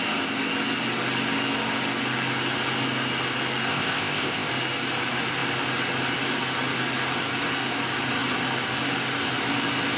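Mitochiba electric food chopper running steadily with an even motor tone, its blades puréeing steamed pumpkin.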